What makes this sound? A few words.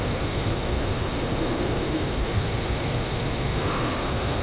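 insects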